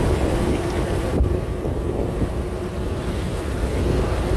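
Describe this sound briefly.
Wind buffeting the microphone over the steady drone of a boat's engine at sea.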